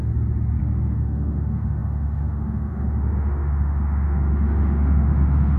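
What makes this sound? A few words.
rumble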